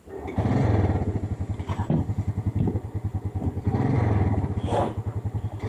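A small engine running with a fast, even pulse, swelling louder about a second in and again around four seconds. A single sharp knock about two seconds in is the loudest moment.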